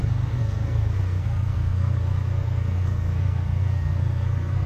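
Steady low rumble of a running motor vehicle, with a faint steady tone above it.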